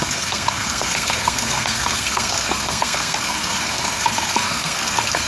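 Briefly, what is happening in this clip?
A wooden stick stirring thick liquid in a plastic measuring jug.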